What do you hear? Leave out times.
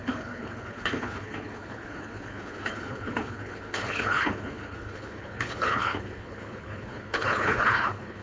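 Steel spatula stirring mushrooms and masala in a nonstick kadai: light taps against the pan.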